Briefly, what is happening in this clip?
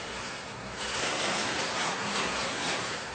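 A large plastic bag rustling and crinkling as it is handled, in two long bouts.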